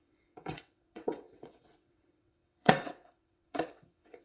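A red metal money tin being forced open by hand: a series of irregular sharp knocks and clicks, about five strong ones with the loudest about two and a half seconds in, then lighter clicks near the end, over a faint steady hum.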